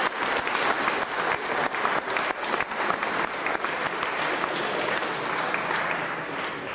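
Audience applauding a player called up for an award. The individual claps stand out at first, then blend together and die down near the end.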